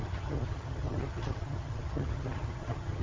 room window, Gojo Guest House Annex, Kyoto - wooden corridor, rainy night
steps and drops